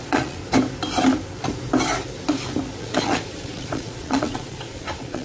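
Stainless-steel spatula scraping and stirring a thick spice masala around a kadhai in quick, irregular strokes, two or three a second, over a low sizzle of the paste frying in oil. The masala of tomato, onion and ground spices is being sautéed to cook the spices.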